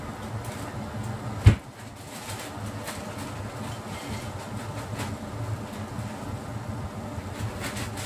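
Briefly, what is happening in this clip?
Spatula scraping and knocking intermittently in a nonstick wok of thick, cooking tomato and plum chutney.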